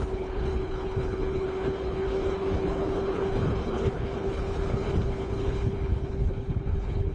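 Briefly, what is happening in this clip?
Gyroor Urban Max C1 electric scooter being ridden: its motor gives a steady whine over wind buffeting the microphone and road rumble.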